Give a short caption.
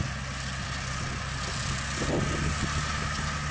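Kubota L5018 tractor's diesel engine running steadily while driving a straw mower through rice straw at high speed, with a steady mechanical whine over the engine.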